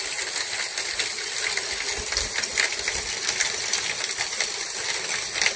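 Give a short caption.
Stream water rushing steadily, an even hiss without breaks.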